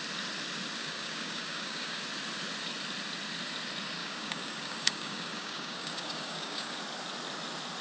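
Steady, even rushing hiss of outdoor background noise, after a brief dropout near the start. A single sharp click comes about five seconds in, with a few faint ticks after it.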